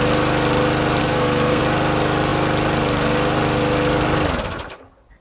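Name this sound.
lawn mower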